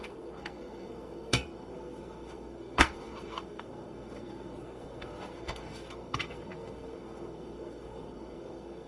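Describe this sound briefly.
Chef's knife slicing raw chicken breast on a plastic cutting board.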